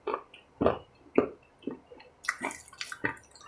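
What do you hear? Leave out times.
Close-up eating sounds: a person biting and chewing a snack bar, with many short sharp mouth clicks and wet lip smacks, and a few brief squelchy chewing sounds in between.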